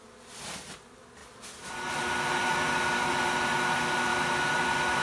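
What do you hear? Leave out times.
Honey bees buzzing faintly.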